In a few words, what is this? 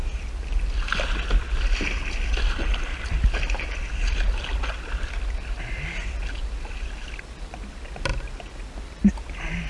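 kayak paddling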